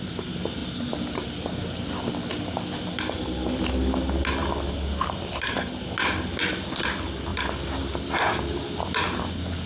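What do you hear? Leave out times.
Close-miked chewing and slurping of spicy instant fried noodles.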